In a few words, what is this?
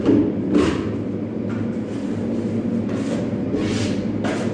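drywall knife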